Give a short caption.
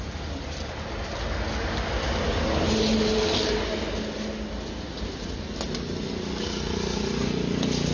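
Plastic packing strap and a taped cardboard package being handled: scraping, rustling and crackling.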